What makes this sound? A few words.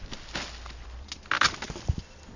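reeds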